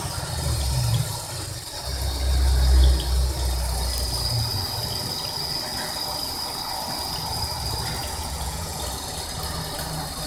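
Thin stream of tap water running from a bathroom faucet into a sink, steady throughout, with a low rumble that peaks about two to three and a half seconds in.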